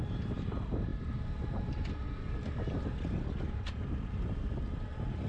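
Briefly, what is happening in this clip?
Wind buffeting the microphone over the steady drone of a boat's outboard motor running at trolling speed, with a few brief sharp clicks.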